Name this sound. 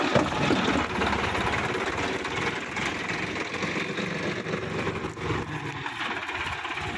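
tractor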